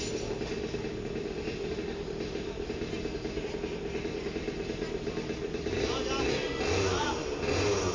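Several go-kart engines idling together at close range, with throttle blips rising and falling in pitch from about five and a half seconds in, loudest near the end.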